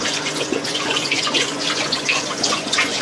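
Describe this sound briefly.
Water trickling and dripping steadily in an aquarium, a continuous patter of small splashes, with a faint steady hum underneath.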